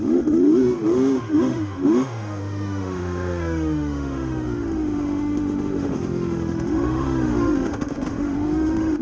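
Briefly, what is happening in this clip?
KTM two-stroke dirt bike engine revving under way, with quick throttle blips.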